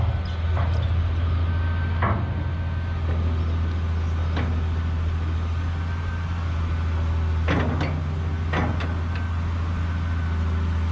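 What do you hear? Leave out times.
Caterpillar 345B hydraulic excavator's diesel engine running steadily under load as the hydraulics raise the boom and curl the bucket. A few sharp metal clunks come from the working boom and bucket.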